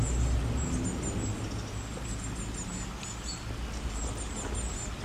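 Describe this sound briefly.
Outdoor ambience with small birds chirping in quick repeated phrases over a steady hiss.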